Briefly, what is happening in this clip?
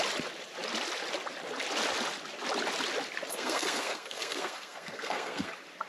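Gusty wind rushing over the microphone and through the grass, rising and falling unevenly, with a couple of soft knocks.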